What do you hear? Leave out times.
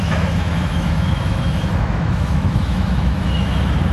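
Steady low road and engine rumble heard from inside a moving car.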